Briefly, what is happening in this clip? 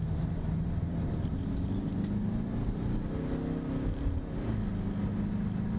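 Mercedes car driving on a wet road, heard from inside the cabin: a steady low drone of engine and tyre noise.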